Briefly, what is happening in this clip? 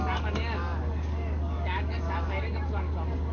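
Large diesel generator set running with a steady low drone and hum, with people's voices chattering over it.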